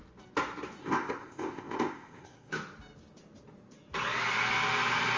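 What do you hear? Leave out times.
Knocks and clatter as a food processor's bowl and lid are handled.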